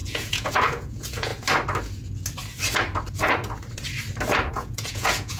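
Pages of a hardcover picture book being turned and handled: a series of short paper rustles and light brushes, over a faint low hum.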